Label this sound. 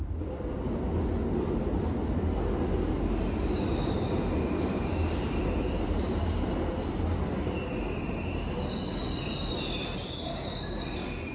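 subway train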